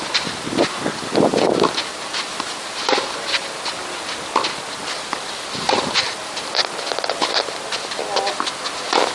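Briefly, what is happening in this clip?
Tennis balls struck back and forth in a practice rally.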